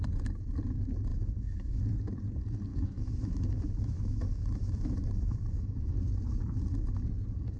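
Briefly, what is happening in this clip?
Steady low wind rumble on the microphone of a camera riding on a cyclocross bike moving over bumpy frozen grass and leaves, with a few faint ticks and rattles from the bike.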